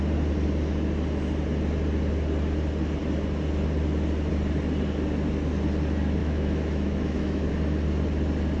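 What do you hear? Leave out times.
Steady low drone of diesel generator sets of an End-on-Generation power car running, a constant hum with a few steady overtones.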